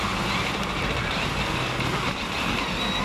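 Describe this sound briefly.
Stealth B7 race car's V8 engine heard from onboard at racing speed, its pitch climbing through the gears again and again and dropping back at each shift or lift.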